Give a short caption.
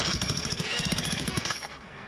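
Bolte electric demolition hammer (jackhammer) breaking up the concrete footing around a steel fence post, in three runs of rapid hammering.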